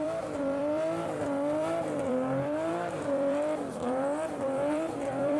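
Nissan Skyline R33 doing a smoky burnout slide: engine held at high revs and rear tyres squealing. The pitch rises and falls in waves a little more than once a second as the throttle is worked.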